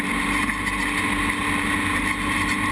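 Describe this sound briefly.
Dune buggy engine running under way over sand, its pitch rising and falling.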